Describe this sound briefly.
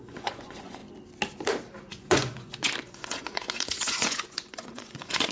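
A foil trading-card pack being handled, crinkled and torn open, with scattered taps and clicks from the card box.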